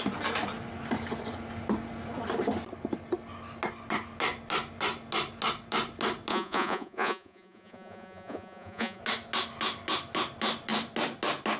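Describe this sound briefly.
Wooden mallet knocking a glued pine table-leg joint together, a quick series of taps in several runs with short pauses between.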